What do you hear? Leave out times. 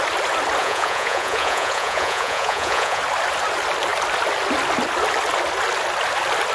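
Creek water flowing steadily over a shallow, stony riffle.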